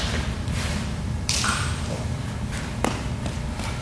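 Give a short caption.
Four sharp knocks of a softball fielding drill.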